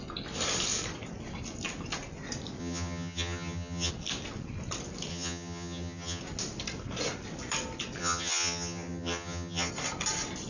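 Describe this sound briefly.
Hands mixing and scooping watery soaked rice (pakhala bhata) in stainless steel bowls.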